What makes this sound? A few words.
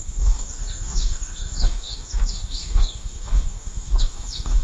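footsteps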